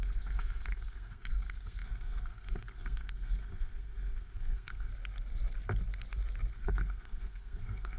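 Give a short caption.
Wind rumbling on a helmet-mounted camera's microphone during a fast mountain bike descent on a dirt trail, with the bike rattling and clicking over bumps throughout.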